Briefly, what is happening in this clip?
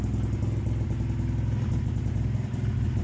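350cc two-stroke engine of an early-1990s Bangkok tuk tuk running at a steady idle, a fast even beat.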